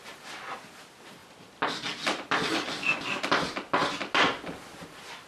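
Chalk writing on a blackboard: a run of short scratchy strokes from about two seconds in, ending with a sharp tap.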